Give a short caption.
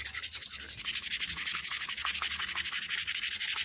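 Hand sanding with P220 sandpaper on a painted metal model car body.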